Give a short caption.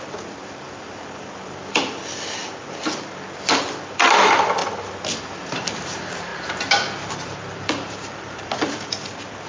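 Cardboard sheets being handled, slid and scraped against each other and the floor.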